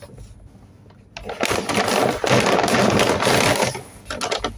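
Paper takeout bag rustling and crinkling loudly as a hand rummages inside it, starting about one and a half seconds in and dying away near the end.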